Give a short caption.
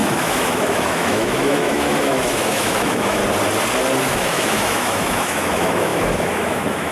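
Small boat's motor running through rough river water, its pitch rising and falling over and over, with rushing water and wind on the microphone.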